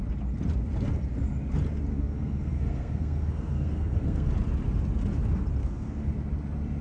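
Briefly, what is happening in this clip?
Vehicle driving over a rough dirt track, heard from inside the cabin: a steady low engine and road rumble.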